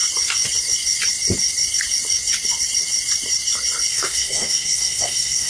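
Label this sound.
cricket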